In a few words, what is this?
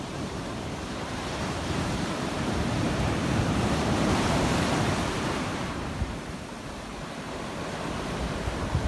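ocean waves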